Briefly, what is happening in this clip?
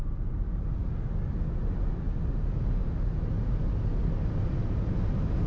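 2022 Lucid Air's dual electric motors accelerating hard from a standstill.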